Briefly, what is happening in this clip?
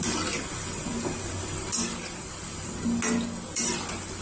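Pakoras deep-frying in hot oil in a metal kadhai with a steady sizzle.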